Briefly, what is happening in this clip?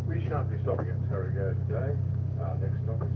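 Deep steady hum of a NSW Xplorer railcar's underfloor diesel engine, heard from inside the carriage.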